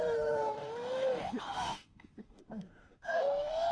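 A person retching and vomiting: a long, loud groaning heave, a short rush of noise near one and a half seconds in, then a second drawn-out groaning heave near the end.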